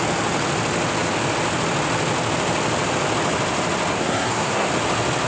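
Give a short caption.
Multi-head industrial embroidery machine running steadily, its row of needle heads stitching at once in a fast, even mechanical rhythm.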